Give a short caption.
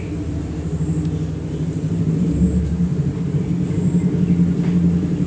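A steady, loud engine-like hum of several even tones with a fine pulsing texture.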